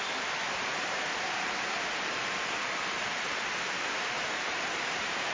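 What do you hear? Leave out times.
Large audience in an arena clapping, a dense, even applause that holds steady throughout.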